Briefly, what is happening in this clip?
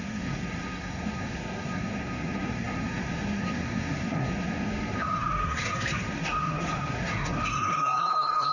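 Caterpillar 319D LN hydraulic excavator's diesel engine running steadily as the machine tracks up a steel ramp.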